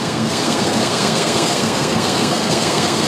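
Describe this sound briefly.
Heavy rain beating on a car's roof and windscreen, heard from inside the cabin as a loud, steady hiss, with the car's low running hum beneath it.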